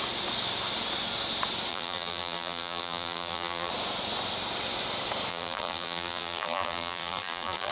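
A steady high-pitched hiss, then a cluster of sharp clicks and knocks in the last two seconds, the sound of a handheld camera being handled.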